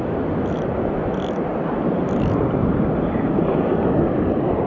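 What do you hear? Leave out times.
Surf washing and churning right around the microphone: a steady, muffled rush of water.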